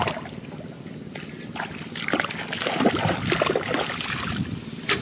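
Shallow muddy water in a flooded rice-field ditch sloshing and splashing unevenly, busiest in the middle, with one sharp splash near the end.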